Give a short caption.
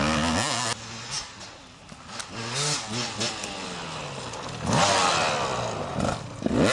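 Enduro dirt bikes riding past close by, their engines revving up and falling back again and again as the riders work the throttle and shift gears.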